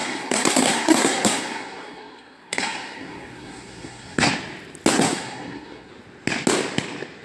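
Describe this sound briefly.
Fireworks going off.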